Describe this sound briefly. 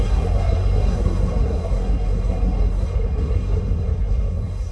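Diesel locomotive horn sounding two long blasts back to back.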